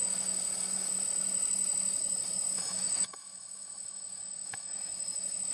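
DJI Flamewheel F450 quadcopter's brushless motors and propellers humming steadily as it hovers. The sound drops suddenly in level a little past halfway through.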